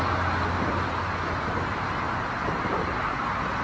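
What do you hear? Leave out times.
Road traffic.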